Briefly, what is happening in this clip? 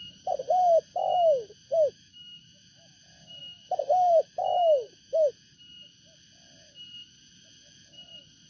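Spotted dove (tekukur) cooing.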